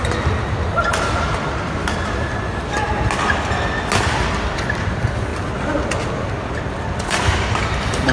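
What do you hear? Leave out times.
Badminton rackets striking a shuttlecock in a rally.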